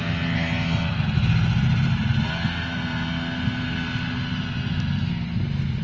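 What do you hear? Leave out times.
Snowmobile engine running as it rides across snow, its pitch rising and falling with the throttle.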